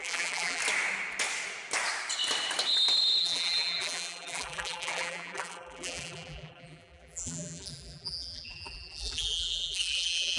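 Sharp echoing knocks of a volleyball being bounced and struck in a large sports hall, several a second at first. Short high squeaks from shoes on the court floor follow near the end.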